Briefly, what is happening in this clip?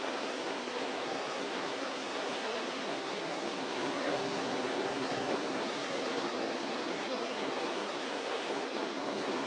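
Ocean surf.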